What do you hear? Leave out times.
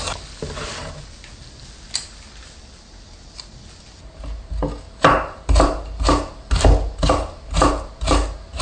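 Julienne peeler shaving a burdock root on a wooden cutting board: a run of separate rasping strokes along the root.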